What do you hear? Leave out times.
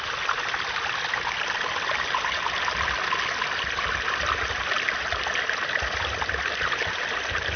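Small mountain stream trickling and splashing down over mossy rocks: a steady, even rush of running water.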